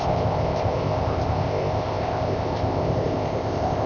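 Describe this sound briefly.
Metro train running through a tunnel, heard from inside the carriage: a steady rumble of wheels on rails.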